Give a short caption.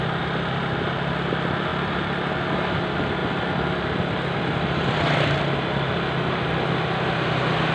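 Motorcycle engine running steadily under a ride, with road noise.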